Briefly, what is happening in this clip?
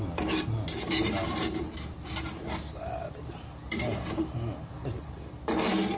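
A metal spatula scraping and stirring a ground-meat and egg scramble around a cast iron skillet, in irregular rasping strokes.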